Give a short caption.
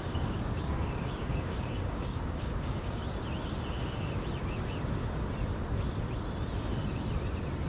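Ocean surf washing and breaking against a rock ledge, with wind buffeting the microphone.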